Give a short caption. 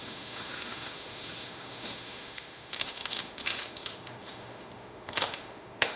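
Plastic whipped-topping tub being opened.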